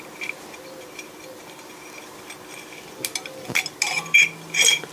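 Scooter engine cylinder clinking lightly against its steel studs and piston as it is worked off by hand. A quiet first half, then several short metallic clinks in the last two seconds.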